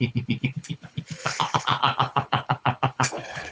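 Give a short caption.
A man laughing.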